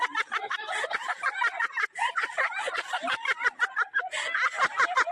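A crowd of onlookers laughing and chattering, many voices overlapping in rapid bursts of laughter.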